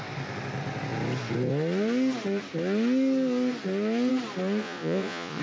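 Snowmobile engine running under load over soft snow, its pitch rising and falling over and over as the throttle is worked.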